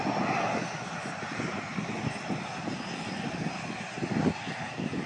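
BAE Hawk T1 jet trainers' Adour turbofan engines running on the ground at a distance: a steady jet rush with a faint high whine.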